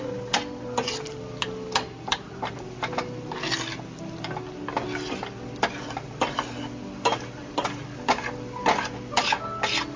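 A fork stirring and scraping thick, melting cheese and half-and-half in a stainless steel saucepan. Its tines click sharply and unevenly against the pan's bottom and sides, a couple of times a second.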